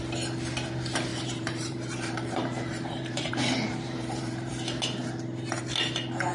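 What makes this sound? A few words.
cutlery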